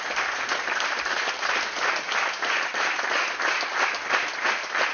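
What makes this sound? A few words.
audience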